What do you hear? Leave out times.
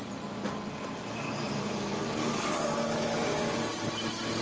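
An engine running steadily nearby.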